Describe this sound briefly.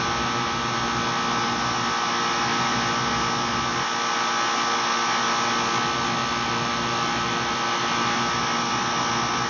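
3-ton Sanyo split-system condensing unit running steadily.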